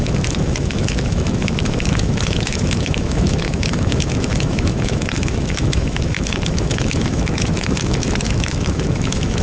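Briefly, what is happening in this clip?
Wood fire burning in a fireplace: frequent sharp, irregular crackles and pops from the burning logs over a steady low rush of flame.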